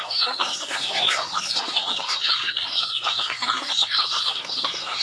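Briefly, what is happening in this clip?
A flock of chicks peeping in a constant high chorus of short falling cheeps, with hens clucking as they feed at a grain trough.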